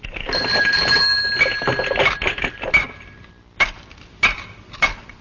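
A bicycle bell jangling and ringing for about three seconds, followed by three hard, clacking footsteps about half a second apart on stone steps.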